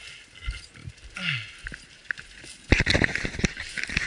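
Crunching footsteps in dry fallen leaves, a dense run of sharp crackles starting about three seconds in.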